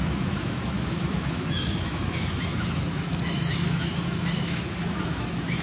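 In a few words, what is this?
animal calls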